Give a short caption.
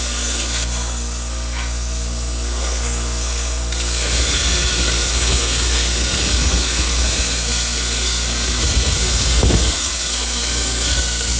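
Bestarc BTC500DP plasma cutter torch hissing steadily as it cuts through the steel of a Jeep JK frame rail.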